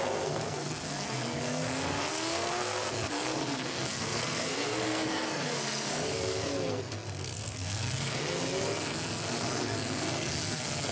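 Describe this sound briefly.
Several demolition derby cars' engines revving hard over one another, pitch rising and falling again and again as the cars spin their wheels and ram each other.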